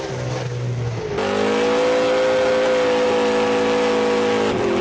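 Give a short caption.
Loud car engine revving hard, its pitch climbing and dropping with the throttle.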